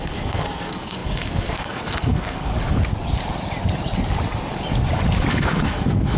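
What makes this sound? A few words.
waves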